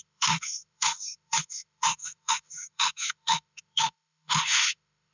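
Scissors cutting through a cardstock cover, a steady run of snips about two a second.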